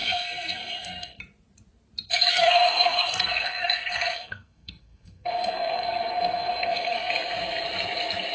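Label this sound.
toy coffee machine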